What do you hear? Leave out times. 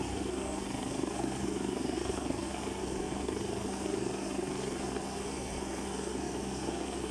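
Helicopter standing on the ground with its engines running and main rotor turning: a steady drone with a constant low hum that does not change.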